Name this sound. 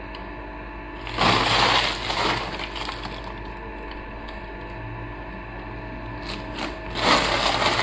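plastic bag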